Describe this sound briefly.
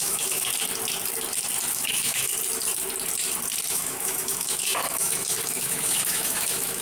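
Running water pouring steadily onto a wet parakeet and its wire cage during a bath.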